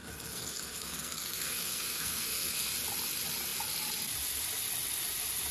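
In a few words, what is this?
sink faucet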